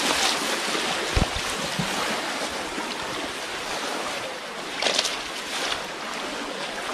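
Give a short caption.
Muddy pond water splashing and sloshing as people wade and plunge bamboo polo fish traps into it.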